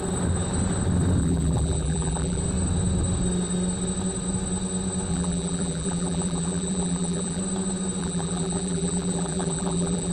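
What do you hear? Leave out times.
Electric motors and propellers of a camera-carrying RC drone, heard from on board: a steady hum with a high, constant whine.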